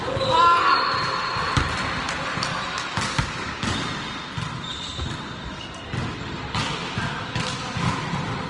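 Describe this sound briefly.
Indoor volleyball rally: the ball is struck again and again with sharp slaps, and players call out between the hits, all echoing in a large gymnasium.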